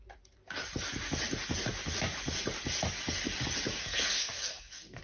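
Hand-held plastic balloon pump worked in quick strokes, starting about half a second in: a rushing hiss of air with a knock at each stroke as a balloon inflates.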